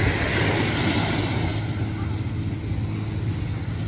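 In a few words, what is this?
waves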